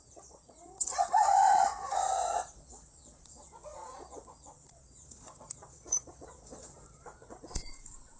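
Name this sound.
rooster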